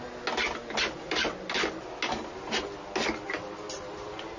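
A small stick of wood pushed again and again across the blade of an upturned hand plane, shaving its edge flat: about eight or nine short scraping strokes, roughly two a second, stopping shortly before the end.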